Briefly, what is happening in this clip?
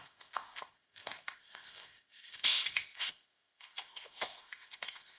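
Handheld corner-rounder punch clipping the corners of a sheet of cardstock, with paper rustling as the sheet is turned and fed in. Sharp snaps of the punch.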